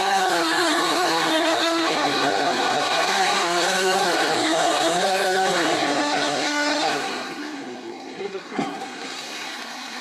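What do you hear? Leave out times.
Two-stroke chainsaw running at full throttle as it cuts into a palm trunk, its pitch wavering as the chain bites.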